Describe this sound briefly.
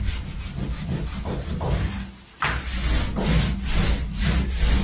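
Brush scrubbing the wet surface of a gum oil print on paper in quick, rapid back-and-forth strokes, working off the excess oil paint of the first layer.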